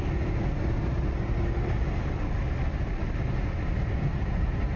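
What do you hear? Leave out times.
Toyota GR Yaris's turbocharged 1.6-litre three-cylinder engine heard from inside the cabin under hard acceleration. The revs climb and drop back again and again as it is driven through the gears.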